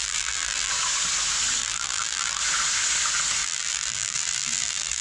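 Sea bream frying in hot oil, a steady sizzle.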